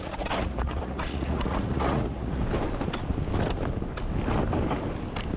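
Wind rushing over an action camera's microphone as a skier descends, with the skis hissing and scraping over chopped-up snow in surges every half second or so.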